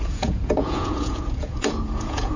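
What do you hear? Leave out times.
Several sharp clicks as cutters snip the plastic zip ties holding a car's hubcap onto the wheel.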